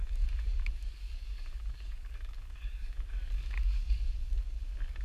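Low rumble of wind buffeting a pole-mounted action camera's microphone, with a few faint ticks.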